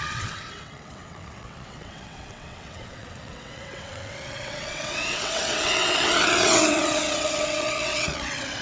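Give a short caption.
Eachine EAT02 1/8-scale brushless RC monster truck at full throttle on asphalt.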